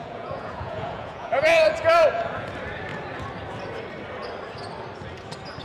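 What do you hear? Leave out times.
Dodgeball game in a large gymnasium: balls bouncing and smacking on the hardwood floor amid players' echoing shouts.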